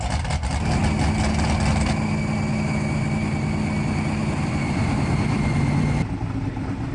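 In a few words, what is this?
car engine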